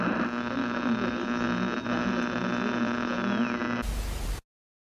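Electrical buzzing hum with faint high whining tones. About four seconds in it gives way to a short burst of TV static hiss, which cuts off suddenly.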